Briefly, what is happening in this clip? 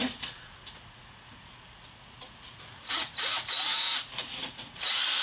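Electric power drill run in short bursts.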